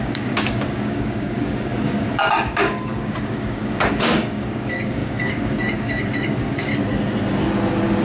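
Microwave oven being loaded and started: a couple of knocks as the bowl goes in and the door is shut with a clack, then a quick run of short keypad beeps, about two a second, as the defrost setting is entered. Near the end the oven starts running with a steady hum.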